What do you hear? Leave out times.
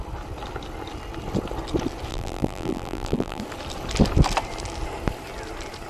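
Gravel bike rolling slowly over a loose dirt road: tyres crunching and crackling on the gravel with a low rumble.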